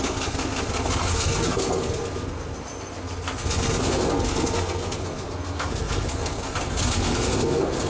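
Audi RS Q8's twin-turbo V8 running, heard at the exhaust: a deep, rough burble that fades in and swells louder about three times.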